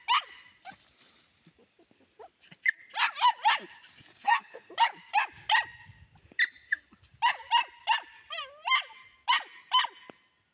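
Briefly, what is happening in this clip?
Puppy barking in play: quick high-pitched yaps in bursts of three to five, over and over with short pauses, with a few brief whining glides between bursts.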